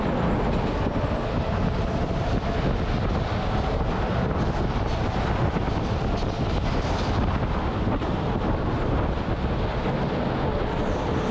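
Go-kart driving at speed around an indoor track, heard from a camera on the kart: a loud, steady rumble and rattle of the kart rolling over the floor.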